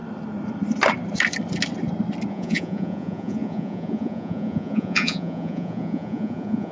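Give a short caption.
Steady low background hum.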